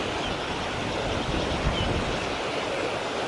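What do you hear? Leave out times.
Steady wind noise outdoors.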